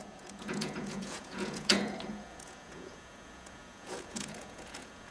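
Ferret moving about in a wire cage: scattered clicks and rattles of claws and body on the bars, with one sharp click about two seconds in and another short cluster of clicks just past four seconds.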